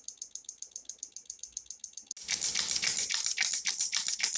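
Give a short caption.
Electromechanical relays of a relay counting decade clicking as they switch through the count.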